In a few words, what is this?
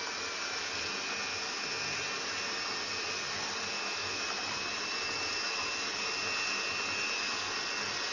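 hand mixer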